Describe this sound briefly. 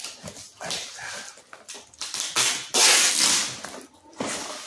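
Clear packing tape pulled off the roll with a tearing screech and pressed onto a cardboard box, in three long pulls.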